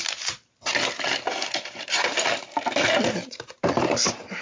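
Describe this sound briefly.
Foil booster packs crinkling and rustling as they are pulled out of a cardboard Elite Trainer Box, with scrapes and taps of the cardboard in uneven spurts.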